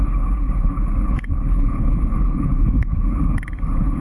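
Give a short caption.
Loud, steady wind rumble on the microphone of a handlebar-mounted GoPro action camera while cycling, with a few faint clicks.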